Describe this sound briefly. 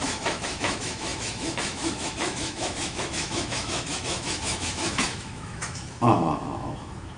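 Hand saw cutting through a dead stub of very hard American hornbeam (ironwood) wood, in quick, even back-and-forth strokes.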